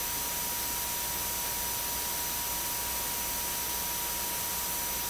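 Behringer X32 mic preamp self-noise, its input terminated with a 150 ohm resistor and boosted by 80 dB: a steady hiss, brighter toward the top, with thin steady high-pitched whine tones, a fainter mid-pitched tone and a faint low hum. It cuts off suddenly near the end.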